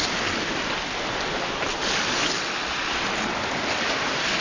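Baltic Sea surf washing steadily onto a sand beach, with wind rushing over the microphone.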